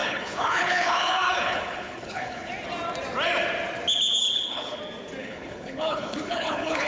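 Shouting voices of coaches and teammates urging on a wrestler, then about halfway through a referee's whistle gives one short, steady blast that stops the wrestling.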